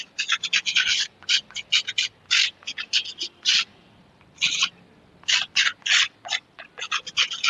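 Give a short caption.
Chalk writing on a blackboard: a rapid run of short scratching strokes, letter by letter, with brief pauses between words.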